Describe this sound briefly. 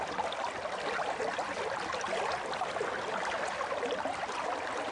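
Shallow river current flowing and rippling, with small splashes from hands working through the water.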